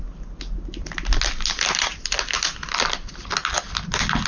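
Small resealable plastic bag crinkling as fingers open it and handle it to get a button out. It is fairly quiet for about the first second, then a dense run of quick crackles follows.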